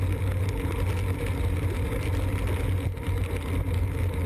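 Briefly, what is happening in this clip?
Steady rumble and hiss of a bicycle riding along a wet road, picked up by a seat-post-mounted GoPro in its housing: tyre noise on the wet surface, road vibration and wind on the camera, with no break.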